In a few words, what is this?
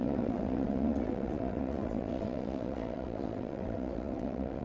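mechanical rumble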